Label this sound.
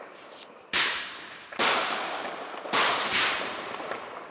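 fireworks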